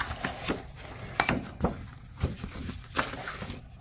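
Pages of a ring-bound workbook being turned by hand: paper rustling, with a handful of short, sharp clicks and taps spread through.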